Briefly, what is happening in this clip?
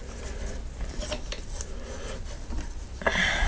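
Light metal clicks and scraping as a bolt is fed through a motorcycle foot-peg bracket by hand.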